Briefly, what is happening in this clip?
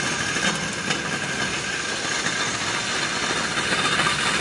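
Electric handheld diamond core drill running steadily as its core bit cuts a hole into a concrete floor, cooled with water: a steady, high motor whine over continuous grinding.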